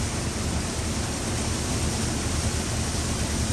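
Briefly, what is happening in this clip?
Tractor-powered, belt-driven threshing machine running steadily while chickpea plants are fed into it, a continuous even noise of the threshing drum over a low steady hum.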